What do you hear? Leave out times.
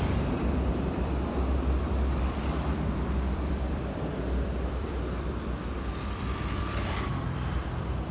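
Road traffic on a busy highway: trucks, buses and motorcycles passing in a steady rumble.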